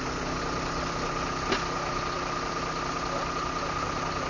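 Engine idling steadily, with a thin steady high whine coming in about half a second in and one sharp click a little before the two-second mark.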